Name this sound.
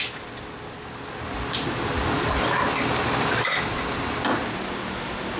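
power drill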